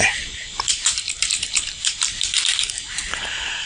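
Typing on a computer keyboard: a quick run of light key clicks starting about a second in and stopping shortly before the end.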